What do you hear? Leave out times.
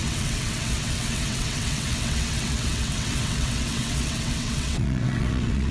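Steady car engine hum and road noise under a bright, rushing hiss.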